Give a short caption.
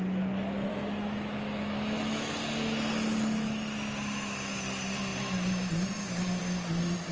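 Super stock diesel pulling truck's engine running flat out under load down the track.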